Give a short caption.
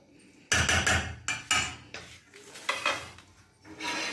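Steel spoon stirring and scraping a thick besan-and-spice paste in a stainless steel bowl, clinking against the sides in a run of short strokes.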